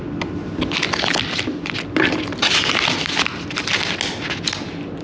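Holographic foil gummy pouch crinkling as it is picked up and handled: a dense run of sharp crackles and rustles lasting about four seconds.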